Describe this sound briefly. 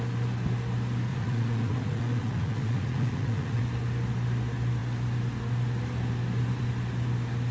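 A steady low hum throughout.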